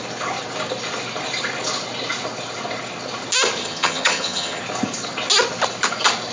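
American Pit Bull Terrier puppy playing with a plush toy on a hardwood floor: quiet at first, then two quick runs of sharp clicks and taps, three about three seconds in and four more about two seconds later.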